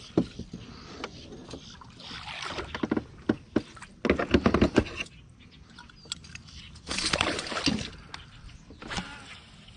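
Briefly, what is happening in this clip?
A hooked bass splashing and thrashing at the surface as it is played to the side of a kayak, with scattered knocks and clicks on the kayak.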